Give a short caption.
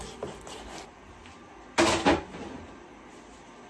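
Scattered short knocks and clatters of kitchen handling.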